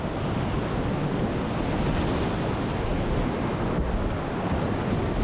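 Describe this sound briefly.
Whitewater rapids rushing around a kayak: a steady, dense rush of churning water close to the boat, with a few brief sharper splashes as the paddle strikes the water.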